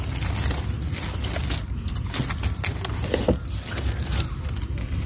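Xạ đen plant stems being cut for harvest: a few sharp snips, the loudest about two and a half seconds in, amid rustling leaves and low handling rumble.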